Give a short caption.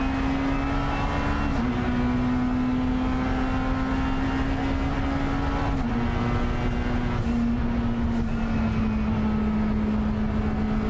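Race car engine heard from inside the stripped cockpit, pulling hard under load.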